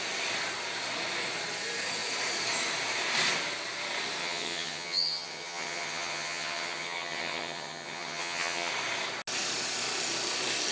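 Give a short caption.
Wood lathe spinning a wooden baluster blank while a hand-held turning tool cuts into it: a steady motor hum under a continuous scraping hiss of the cutting.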